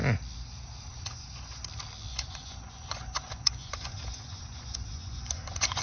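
Small sharp plastic clicks and taps as a toy spare tire is pressed onto its mount in the bed of a 1980s M.A.S.K. toy pickup truck, coming in two short clusters. Near the start, a brief sound that falls steeply in pitch is the loudest thing.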